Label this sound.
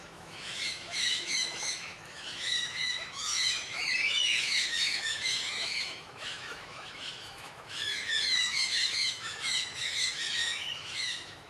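birds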